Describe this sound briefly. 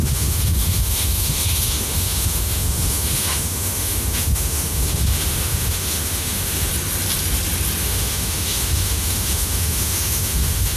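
Water spraying from a hose nozzle onto a concrete kennel floor, a steady hiss with an uneven low rumble underneath.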